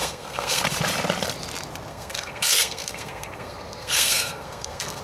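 Shovel scooping loose soil and dumping it back into the hole around a copper ground rod, with three short scrape-and-pour rushes of falling dirt, the loudest about midway. The dirt drops into water still standing in the hole from the water method of sinking the rod.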